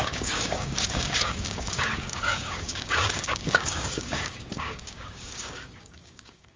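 A Siberian husky and a Shiba Inu play-fighting on leashes: a quick run of short dog vocalizations over scuffling noise, fading away in the last second or so.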